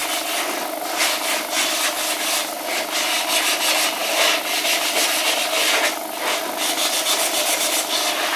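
Sandpaper rubbed by hand over the edge of a handle cutout in a pallet-wood tray, in quick back-and-forth strokes with a brief pause about six seconds in.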